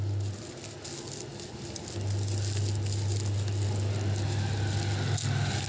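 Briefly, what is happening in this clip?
Clear plastic wrapping crinkling and crackling as hands pull it open.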